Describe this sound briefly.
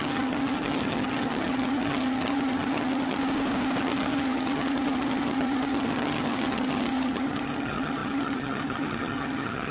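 Electric motor and propeller of a radio-controlled FMS Cessna 182 model, heard close up from a camera on its nose, running as a loud steady drone while the model taxis.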